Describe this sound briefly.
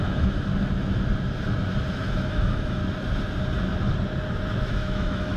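Outboard motor of a center-console boat running at speed: a steady low drone with a steady whine over it, mixed with the rush of wind and water past the hull.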